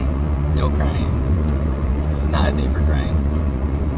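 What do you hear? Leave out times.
Steady low rumble inside a car's cabin, with a few short, quiet vocal sounds over it.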